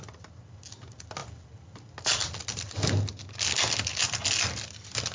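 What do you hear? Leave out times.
Trading cards and their pack wrappers being handled.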